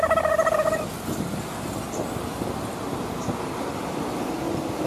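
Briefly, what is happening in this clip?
Road traffic passing on a wide street: cars, a pickup and trucks driving by.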